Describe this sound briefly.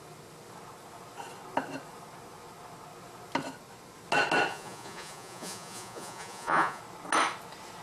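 Sour cream being scraped out of a small glass bowl with a rubber spatula over a glass mixing bowl: a few faint clicks.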